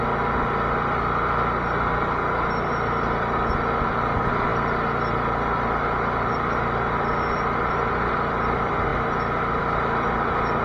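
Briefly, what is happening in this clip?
Garden tractor engine running at a steady speed, its pitch holding even throughout.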